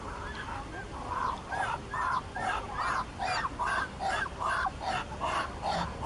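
Muscovy duck calling, a rapid run of short calls, about two to three a second, starting about a second in.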